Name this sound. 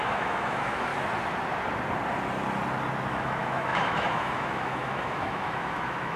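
soccer ball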